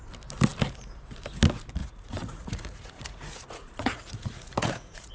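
A cardboard box being slit open with a blade and its flaps pulled back: cardboard rustling and scraping, broken by a handful of sharp knocks and snaps, with the plastic packaging inside crinkling.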